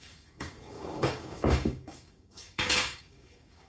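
Several separate knocks and clatters of a phone being handled and repositioned. The loudest comes a little before halfway and another near three seconds.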